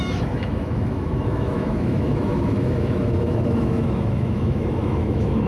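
A kitten meows once, a short high call that rises and falls, right at the start. After it only a steady low background rumble is heard.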